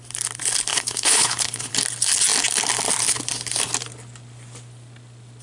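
Foil wrapper of a hockey card pack crinkling and tearing as it is ripped open by hand, for about four seconds, then it stops.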